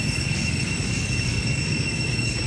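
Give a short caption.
Steady outdoor background: a low rumble with a thin, steady high-pitched drone over it and a few faint ticks.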